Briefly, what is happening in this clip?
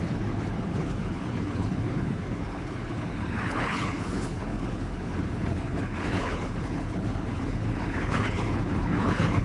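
Inside a moving vehicle's cab: steady engine and road rumble while driving. Brief whooshes come several times, as oncoming traffic passes.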